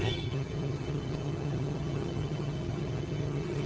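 Steady low hum of engine traffic on the street, with two short high beeps at the very start.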